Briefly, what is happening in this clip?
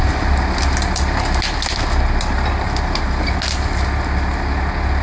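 Valtra 8550 tractor's diesel engine running steadily at low revs while the forestry crane's grapple grips and lifts a bundle of branches, which crack and snap.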